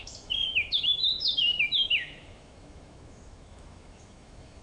Lithuania, art the lake Luknas
Lietuva, European Union, 22 May, 14:10